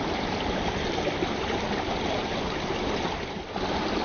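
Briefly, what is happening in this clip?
Small muddy stream rushing and splashing over a little drop: a steady rush of running water.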